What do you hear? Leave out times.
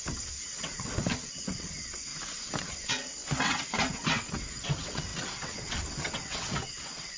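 Cargo being shifted in a pickup truck bed: scattered knocks and clunks with the rustle of a plastic tarp and bags, over a steady high chorus of night insects.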